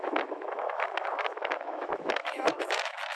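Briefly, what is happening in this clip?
Strong wind buffeting the microphone in gusts of about 40–50 km/h.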